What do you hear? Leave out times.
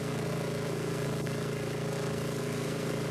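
The diesel engine of an Ingersoll-Rand MC-2A rotary air compressor running steadily and loudly, driving the compressor.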